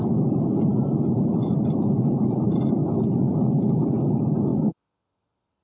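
Steady jet airliner cabin noise in cruise flight, the even rush of engines and airflow heard from a window seat. It cuts off abruptly about four and a half seconds in.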